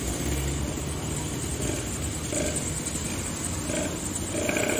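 Several small two-stroke moped and motorcycle engines running together at close range, a loud, steady, rumbling mix.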